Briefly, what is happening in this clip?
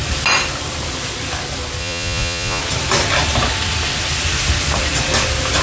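Wooden spatula stirring chicken tikka pieces through thick masala in a nonstick frying pan.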